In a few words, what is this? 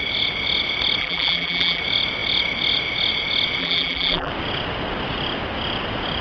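crickets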